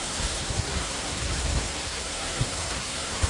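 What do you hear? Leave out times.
Waterfall pouring into its pool: a steady, even rush of falling water.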